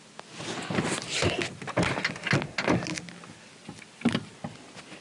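Irregular clicks, knocks and rustling from handling inside a parked car, the loudest knocks bunched about one and a half to two and a half seconds in, then a few scattered ones.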